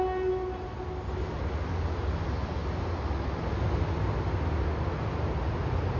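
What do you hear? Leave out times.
Railway passenger coaches rolling past, the running noise fading as the train draws away. After a cut, a steady low rumble.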